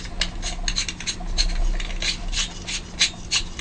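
A nut being unscrewed by hand along the threads of a new chrome sink drain body: faint, quick, uneven ticks and scrapes of metal on metal.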